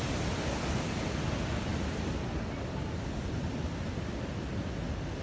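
Roar of Niagara's American Falls: a loud, steady rush of falling water with no break, its hiss easing slightly after about two and a half seconds.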